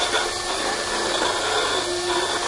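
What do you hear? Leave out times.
Motorized rotary dental float filing down a horse's uneven teeth.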